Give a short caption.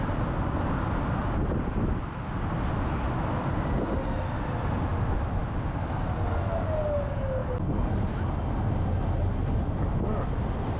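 Steady low rumble of road and wind noise from the open back of a moving tuk-tuk, tyres running over city streets with traffic around.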